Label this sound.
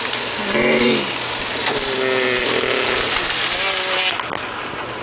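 frying pan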